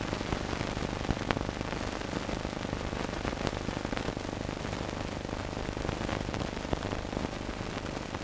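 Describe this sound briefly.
Surface noise of an old film soundtrack with no programme sound: steady hiss and crackle with scattered clicks and pops over a low hum.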